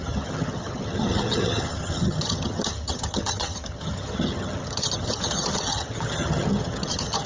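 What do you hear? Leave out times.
12 mm × 1.75 pitch tap being turned by hand through plexiglass, cutting threads: faint, irregular small clicks and scratchy creaks as the tap bites into the plastic.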